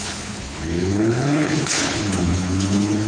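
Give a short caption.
Melbourne Z-class tram pulling away.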